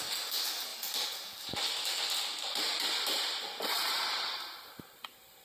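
Plastic chip bags rustling and crinkling as they are handled and fixed onto a toy ride-on car, in a string of short hissy bursts with a few clicks. It fades to quiet about five seconds in.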